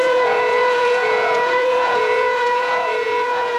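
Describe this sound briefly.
A siren sounding one long, steady tone.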